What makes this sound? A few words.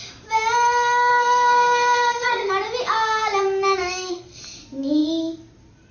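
child singing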